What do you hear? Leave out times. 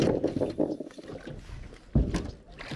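Knocks, thumps and clicks of handling.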